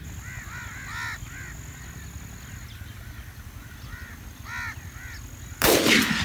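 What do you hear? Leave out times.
Birds calling in short chirps throughout.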